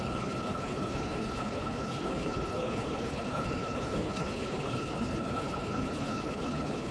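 Cabin noise inside a Putrajaya Line MRT train car: a steady rumble with a high, steady electrical whine that stops about six and a half seconds in.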